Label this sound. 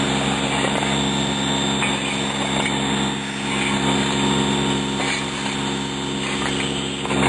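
engine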